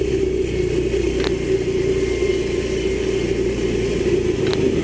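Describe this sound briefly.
Motorcycle engine running steadily as the bike rides along a narrow street, with a few faint ticks.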